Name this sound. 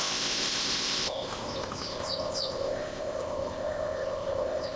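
bird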